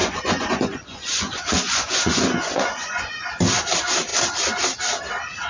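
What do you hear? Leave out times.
Hand scrubbing of wet plastic feeder trays, a run of quick rubbing strokes, with chickens clucking in the background.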